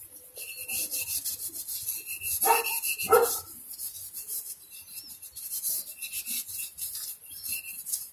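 Cloth and gloved hands rubbing wood stain into a wooden rifle handguard in quick repeated strokes, with a faint squeak on and off. Two short louder sounds come about two and a half seconds in.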